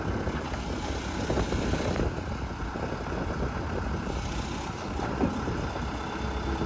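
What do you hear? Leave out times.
2006 John Deere 310G backhoe loader's diesel engine running under hydraulic load as the backhoe boom, dipper and bucket are worked, with scattered knocks from the moving arm.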